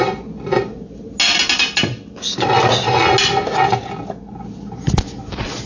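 Glass pan lid with a steel rim clanking and clattering as it is lifted off a stainless-steel skillet and handled. There are several bursts of clatter in the first three and a half seconds and a single sharp click about five seconds in.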